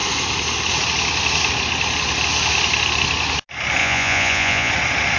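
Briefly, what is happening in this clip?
Tractor engine driving a wheat thresher, running steadily.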